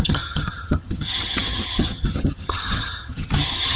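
Scratchy rubbing with small irregular clicks as the sponge tip of a Paint Regen scratch-remover bottle is pressed and worked against the car's bodywork to soak the sponge with product.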